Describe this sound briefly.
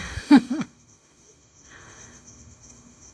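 Crickets chirping steadily in a high, pulsing trill.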